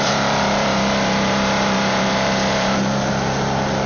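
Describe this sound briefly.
Tow-behind wood chipper running at full speed while whole tree limbs are fed through it. The engine note dips briefly and recovers again and again as the wood loads the cutter, over a constant noisy grinding of branches being chipped.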